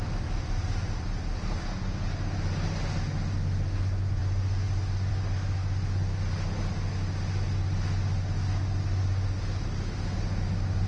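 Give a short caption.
Motor cruiser running at speed across open sea: a steady low engine drone with wind and water rushing past.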